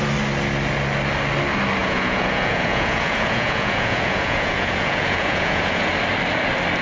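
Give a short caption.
Jet airliner's engines at takeoff power during its takeoff roll, a steady rumble with a high whine.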